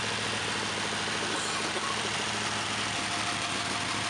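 1949 Ford 8BA flathead V8, freshly rebuilt, idling steadily through headers and Harley-Davidson mufflers.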